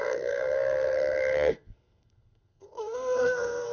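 A man's vocal imitation of a TIE fighter's engine scream: two long held cries at a near-steady pitch, the second starting about a second after the first breaks off.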